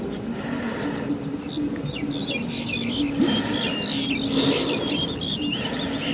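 Small birds chirping and twittering in many quick short notes, busiest in the middle, over a faint low drone.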